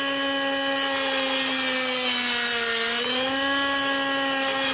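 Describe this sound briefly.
Handheld electric drill running at speed while drilling a hole in a small plate, a steady whine that sags under load.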